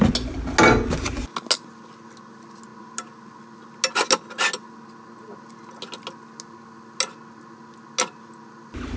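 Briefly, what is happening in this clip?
Dishes and plastic food containers being handled on a kitchen counter: a run of clattering knocks and clicks as containers, lids and a ceramic bowl are set down and moved.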